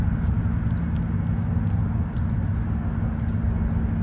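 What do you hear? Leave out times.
Fox squirrel cracking and chewing sunflower seeds: faint, irregular sharp clicks over a steady low hum.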